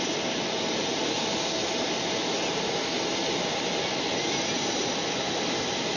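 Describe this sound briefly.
Steady running noise of jet airliners on an airport apron: an even rushing hum with a held high whine on top.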